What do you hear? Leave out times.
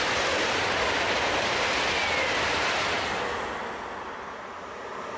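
An ICE high-speed train passing at speed, a loud rush of wheel and air noise that swells and fades.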